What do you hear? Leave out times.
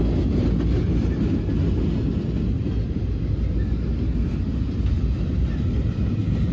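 Freight cars rolling past close by: a steady, loud rumble of steel wheels on the rails, with clickety-clack as the wheels pass over rail joints.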